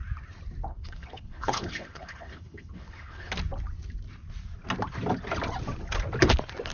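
Wind buffeting the microphone on a small outrigger boat at sea, a steady low rumble, with scattered knocks and clicks from the boat and fishing gear; the loudest knocks come about six and a half seconds in.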